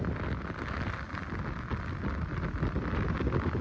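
Wind rushing over the microphone of a moving motorbike, with the engine and road noise underneath as a steady rumble.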